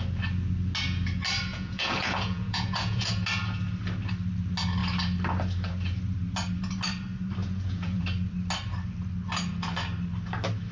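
Irregular metallic clicks and clinks of wrenches on the axle nuts as a wheel is tightened onto the air compressor's axle, over a steady low hum.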